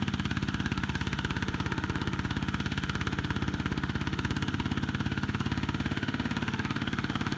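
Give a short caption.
Single-cylinder diesel engine of a two-wheel walking tractor running steadily under load as it drags a loaded trailer through mud.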